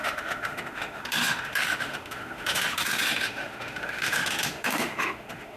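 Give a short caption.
Marbles rolling down a plastic marble run: a steady rolling whir through the tracks, broken by sharp clacks as they drop through pieces and hit the parts.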